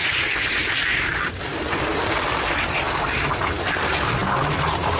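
Wet scrubbing of a soaked shag rug: swishing and squelching of the sodden pile as it is rubbed, with a short pause about one and a half seconds in.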